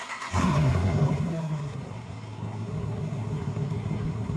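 2020 Ram 1500 Rebel pickup starting: a short crank, then the engine catches about half a second in, flares up and settles into a steady idle.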